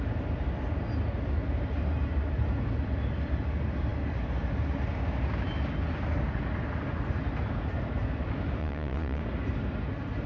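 BNSF freight train rolling past, a steady deep rumble with no horn or sudden noises.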